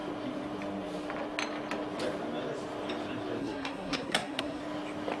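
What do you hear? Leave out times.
Metal clanks and knocks from a metal lathe's quick-change tool post and toolholders being handled and clamped, in scattered clusters, over a steady hum.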